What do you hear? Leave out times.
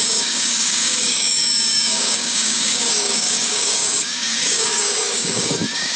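Rapid, repeated scraping or rubbing strokes, uneven in loudness, with a faint tone that dips and rises again and again.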